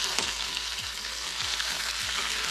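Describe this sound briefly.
Quail pieces sizzling steadily in hot oil in a nonstick frying pan, with small crackles and the scrape of a spoon and slotted spatula turning the pieces.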